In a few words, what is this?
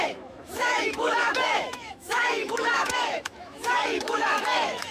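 crowd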